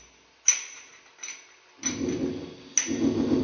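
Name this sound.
metal fitting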